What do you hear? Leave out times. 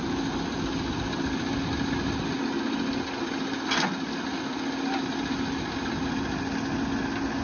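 Diesel engines of a JCB backhoe loader and a tractor running steadily at a heavy idle.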